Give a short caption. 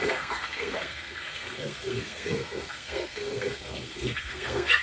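Water spraying from a garden hose onto pigs in their pen, with the pigs grunting throughout.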